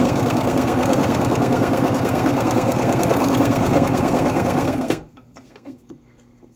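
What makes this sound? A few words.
sewing machine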